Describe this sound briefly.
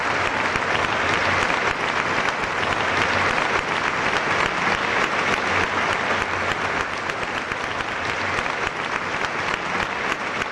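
Audience applauding.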